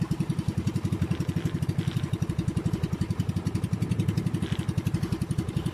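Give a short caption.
Outrigger fishing boat's engine running at a steady speed, an even rapid pulse with no change in pace.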